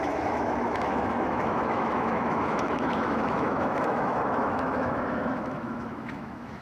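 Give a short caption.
Steady rush of running water from a backyard koi pond's circulation.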